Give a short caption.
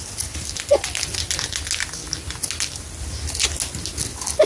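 Scattered sharp taps and crunches of hornbills and squirrels feeding on seed at a clear seed jar on a stump, beaks knocking on the jar and wood.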